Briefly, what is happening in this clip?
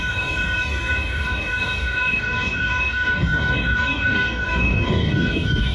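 Railroad grade-crossing warning bell ringing steadily over the low rumble of a freight train rolling away after its last car has cleared the crossing.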